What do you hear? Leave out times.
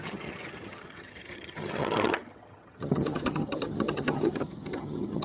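Fishing reel's bait clicker ratcheting fast, a high ringing whir of dense clicks, as a fish runs off with line.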